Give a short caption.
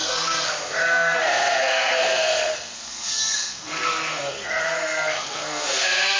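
A flock of ewes and lambs bleating, many calls one after another and overlapping, some short and some drawn out.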